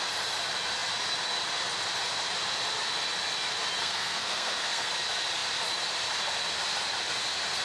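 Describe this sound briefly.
Loaded grain train's covered hopper cars rolling past: steady rolling noise of steel wheels on the rails, with a thin, high-pitched ring held over it.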